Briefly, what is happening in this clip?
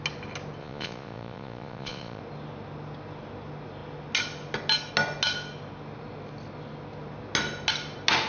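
Steel spatulas clinking and tapping on a metal rolled-ice-cream cold plate.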